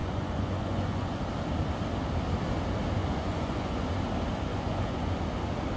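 Steady, even roar of a river in flood, its whitewater rushing and churning.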